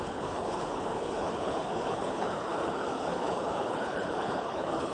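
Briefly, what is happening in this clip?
Escalator running: a steady mechanical rumble.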